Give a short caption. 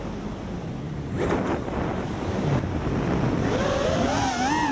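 A 5-inch FPV quadcopter's XING X2207 brushless motors and propellers whining in flight over a hiss of wind and prop wash. The pitch sweeps sharply up and down as the throttle is punched and chopped, and it falls away briefly several times where the throttle is cut.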